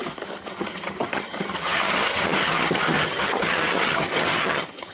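Plastic packaging rustling and crinkling, with scattered sharp clicks. The crinkling is thickest from about two seconds in and stops shortly before the end.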